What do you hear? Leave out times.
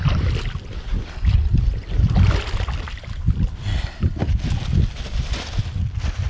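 Hands splashing and swishing in shallow river water beside a kayak as muddy hands are rinsed, in irregular bursts, with wind buffeting the microphone.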